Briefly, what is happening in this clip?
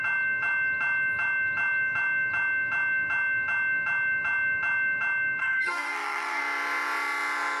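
The CN 1501 self-propelled track geometry car sounding its horn in four blasts, long, long, short, long: the grade-crossing signal. Between the blasts a crossing bell rings steadily with a fast even dinging.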